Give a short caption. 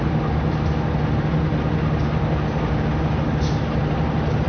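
A large diesel engine idling steadily, a constant low hum that holds unchanged throughout, from the standing passenger train. A few short, faint high hisses are heard now and then.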